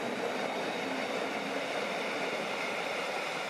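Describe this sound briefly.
Stadler ABe 8/12 Allegra electric railcars pulling a train away from the station.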